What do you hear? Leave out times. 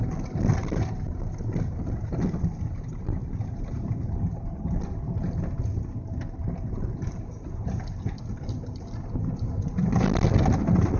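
Car driving slowly over a rough gravel track, heard from inside the cabin: a steady low rumble of engine and tyres, with a faint whine that slowly rises and falls and small clicks of stones.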